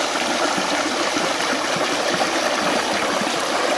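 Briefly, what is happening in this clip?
Shallow rocky stream rushing over stones and small drops, a steady, unbroken flow of water.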